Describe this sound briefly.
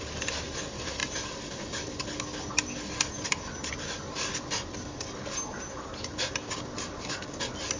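Metal kitchenware clinking, tapping and scraping against a stainless steel cooking pot in irregular clicks.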